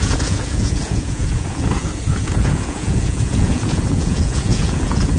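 Wind buffeting the microphone and tyres rolling over dirt singletrack as a mountain bike descends fast, with scattered clicks and rattles from the bike. The rear wheel is running flat, held up by its tyre insert.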